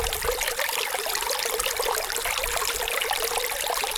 Mayres, France - Stream
We are searching an old abandoned mine. We didn't find it. From a completely collapsed area, a small stream gushes.